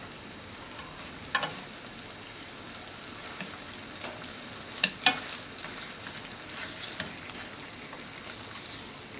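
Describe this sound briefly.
Pork and sliced onion sizzling in a thick red sauce in a nonstick frying pan, with sharp clicks of bamboo chopsticks against the pan as the meat is turned and coated.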